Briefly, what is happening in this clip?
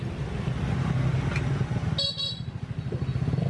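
Refrigeration vacuum pump running with a steady low drone as it evacuates a refrigerator's R600a sealed system.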